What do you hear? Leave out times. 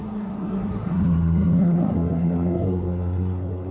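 Heavy truck's engine running and growing louder.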